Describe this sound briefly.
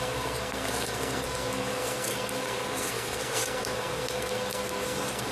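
A sheet of paper being folded and creased by hand on a tabletop: scattered crisp crackles and taps.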